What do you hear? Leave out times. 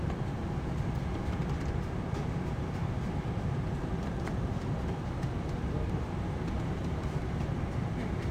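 Steady low rumble of bakery machinery, with a few sharp clicks and knocks.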